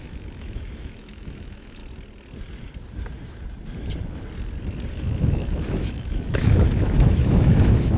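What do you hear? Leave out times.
Mountain bike descending a rough dirt singletrack: wind buffeting the microphone and the tyres and bike rattling over the trail, the noise swelling and easing with speed.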